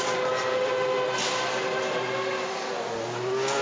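Formula One car engine running steadily in the pit garage, its pitch rising near the end, with a couple of sharp bangs on top.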